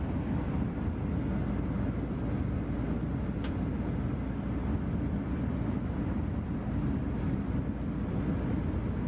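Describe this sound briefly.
Steady low rumble of a Boeing 767-300 airliner cabin in cruise flight: engine and airflow noise, even and unbroken.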